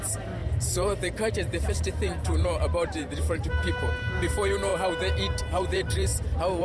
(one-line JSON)
{"title": "Hillbrow, Johannesburg, South Africa - hawkers", "date": "2013-03-04 11:14:00", "description": "A recording of Ras, a hawker who makes a living selling sweets, cigarets & clothing of the streets. He's from Malawi.", "latitude": "-26.20", "longitude": "28.05", "altitude": "1764", "timezone": "Africa/Johannesburg"}